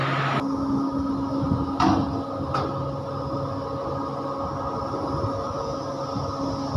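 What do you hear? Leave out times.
Electric motor and hydraulic power pack of a three-roller bending machine running with a steady hum.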